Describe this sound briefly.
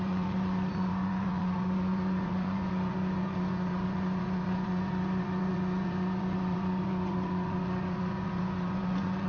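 A 1953 Detroit Diesel two-stroke power unit running a 1940s Corley sawmill, holding a steady speed with no change in pitch, so the saw is not cutting.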